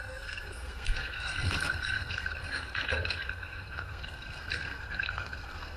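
Riding a bicycle: wind rumbling on the microphone, with scattered clicks and rattles from the bike, the sharpest about a second in.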